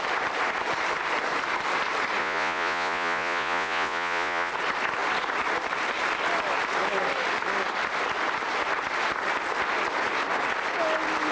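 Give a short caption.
Concert audience applauding steadily after a violin and piano performance.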